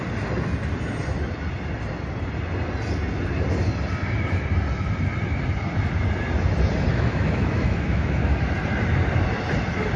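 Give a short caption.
Florida East Coast freight train's intermodal well cars rolling past close by.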